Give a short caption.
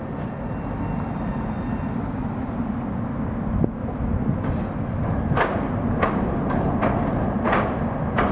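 Two-car Tatra T3 tram set rolling slowly over a temporary 'Californian' surface crossover laid on top of the tram rails, its wheels clattering in a long run of sharp knocks as each axle drops over the crossover's rail pieces, over a steady drone from the tram.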